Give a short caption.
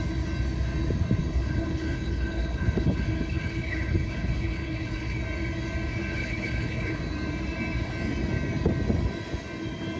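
Freight train cars rolling past at a grade crossing.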